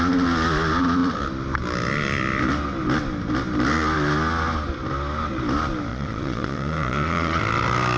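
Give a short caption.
Off-road dirt bike engine running under load, its pitch rising and falling continually as the throttle is worked along a rough trail.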